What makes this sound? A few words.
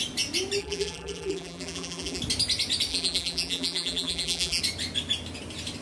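lovebird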